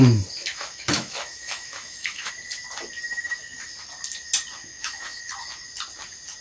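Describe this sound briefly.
Close-up eating sounds: scattered small clicks and smacks of chewing and handling food. A steady cricket chirr runs behind them.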